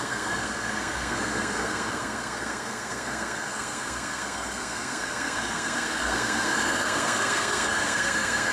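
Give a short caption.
KTM 525 EXC single-cylinder four-stroke engine running on the road, heard from the rider's own bike.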